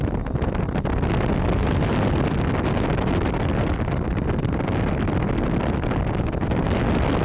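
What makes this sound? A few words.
wind noise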